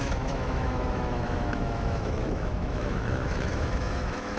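Yamaha YZ250 dirt bike engine running under way, its pitch easing down gradually as the bike slows. Heavy wind noise rumbles on the microphone and thins near the end.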